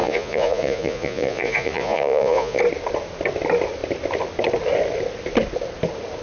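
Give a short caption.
Paintball markers firing across the field: many sharp, irregular pops, some in quick bursts, over a steady rushing noise.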